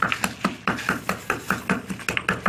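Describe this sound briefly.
Stone pestle pounding ginger and garlic in a stone mortar.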